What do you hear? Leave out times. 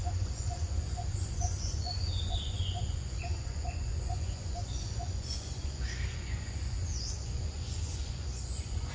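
Outdoor forest ambience: scattered bird chirps and insect buzzing over a steady low rumble.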